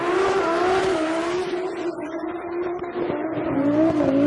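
Car doing a burnout: the engine is held at high revs while the spinning tyres squeal with a rush of noise. The pitch wavers up and down, and the noise thins out about halfway through.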